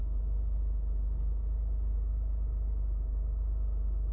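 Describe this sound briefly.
Porsche 930 Turbo's air-cooled turbocharged flat-six and road noise heard from inside the cabin while cruising, a loud steady rumble with a steady mid-pitched tone.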